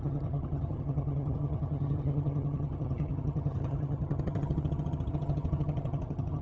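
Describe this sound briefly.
Royal Enfield Bullet 500's air-cooled single-cylinder engine running at low revs with an even, steady thumping beat, heard close up from the bike as it rolls slowly through town traffic.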